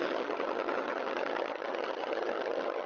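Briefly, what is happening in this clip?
Military helicopter rotor beating rapidly over a steady wash of wind and engine noise.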